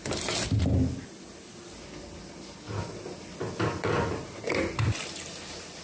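Kitchen handling sounds from a metal mixing bowl: a few short knocks and rustles as flour and spices are tipped onto grated potato and a hand starts working the mixture. The loudest knock comes about a second in, with a cluster of smaller ones a few seconds later.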